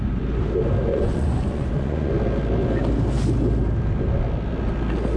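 Small sailboat's engine running steadily while motor-sailing, with wind buffeting the microphone.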